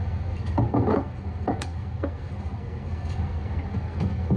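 Sauce bottles and kitchen things being handled on a countertop: a few sharp knocks and clicks, a cluster about a second in, another shortly after, and two more near the end, over a steady low hum.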